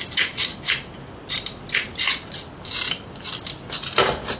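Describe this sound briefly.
Tin snips cutting short slits into a thin steel scale cut from a tin can: an irregular series of sharp metallic snips and clicks as the jaws close on the sheet.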